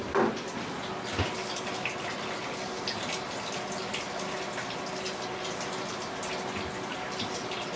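Water dripping from leaking house plumbing, small scattered drips over a faint steady background. A sharp knock about half a second in, the loudest sound, and a lighter one a second later.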